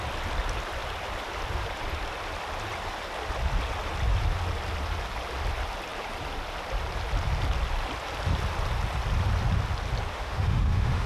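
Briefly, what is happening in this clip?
Shallow mountain creek running over rocks, a steady rush of water.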